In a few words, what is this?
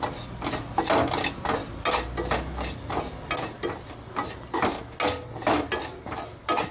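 spoon stirring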